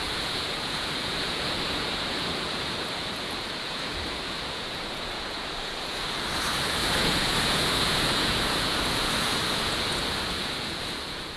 龜灣鼻, Lüdao Township - sound of the waves
On the coast, sound of the waves